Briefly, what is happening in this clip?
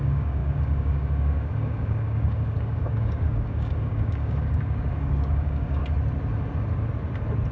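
Trailer truck's diesel engine running steadily, heard from inside the cab while driving.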